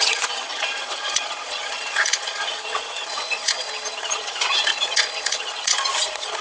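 Hands taping spliced wire joints: rustling and crackling of tape and wire being handled, with several sharp clicks.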